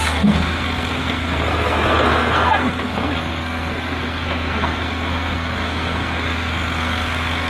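Engine of a boom-and-grapple logging machine running steadily at idle. There is a sharp knock about half a second in.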